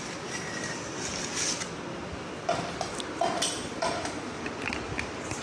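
Kitchen utensils and cake-decorating tools being handled and set down on a worktop: a short scrape, then a run of sharp clinks and knocks, the three loudest between about two and a half and four seconds in.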